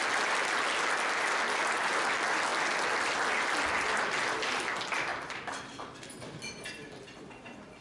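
Audience applauding, which dies away about five and a half seconds in and leaves a few scattered claps.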